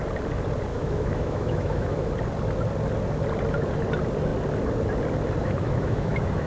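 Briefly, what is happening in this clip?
River water flowing and lapping against shelf ice at the bank: a steady wash of water with a low rumble underneath.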